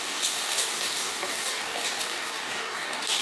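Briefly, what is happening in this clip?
Oil sizzling steadily in a Baccarat iconiX stainless steel chef pan as a few small pieces of food fry.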